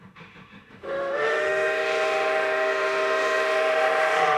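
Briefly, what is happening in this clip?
Passenger coaches rolling past close by, their wheels clicking over the rail joints.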